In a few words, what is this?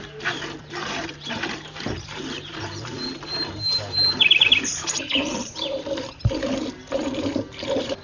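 milking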